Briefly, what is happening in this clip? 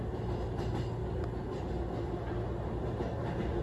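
Keisei 3500 series electric train accelerating, heard from the driver's cab: a steady running rumble with a motor whine rising slowly in pitch.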